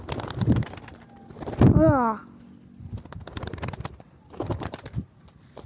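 Racing pigeon's wings flapping in clattering bursts as it is handled, with a short falling vocal call about one and a half seconds in.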